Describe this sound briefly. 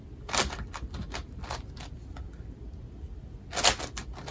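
Plastic speed-cube puzzle being turned quickly by hand: irregular clacks and clicks of the pieces turning, some single, some in fast clusters.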